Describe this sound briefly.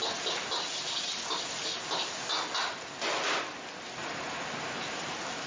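Noodles and liquid sizzling in a carbon-steel wok over a strong gas flame: a steady loud hiss throughout.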